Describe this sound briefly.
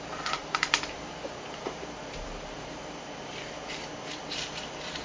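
Kitchen knife cutting along the back of a striped jack on a wooden board: faint, irregular clicking and crackling as the blade works through the fish.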